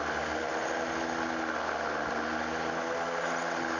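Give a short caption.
De Havilland Canada DHC-6 Twin Otter's two Pratt & Whitney PT6A turboprop engines and propellers running, heard from inside the cockpit, with a slowly wavering beat between the engine tones.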